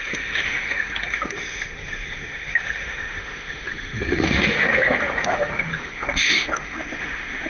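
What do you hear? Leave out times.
Underwater sound of a scuba diver's regulator over a steady underwater hiss.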